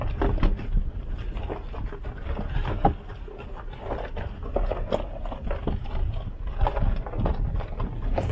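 Footsteps crunching irregularly on a dirt and gravel desert trail, roughly one step a second, over a steady low rumble of wind on the microphone.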